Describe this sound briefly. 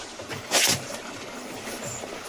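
Wooden bread peel scraping across the stone floor of a wood-fired oven as it is slid under a baked loaf.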